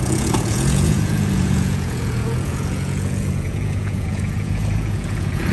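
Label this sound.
jeep engine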